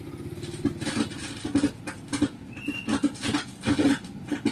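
Crackling and popping from a Konzert amplifier's speaker, coming in irregular bursts, as the pre-driver transistors on the main amplifier board are wiggled one by one. It is the crackle of a suspected loose contact or cold solder joint in the amplifier stage.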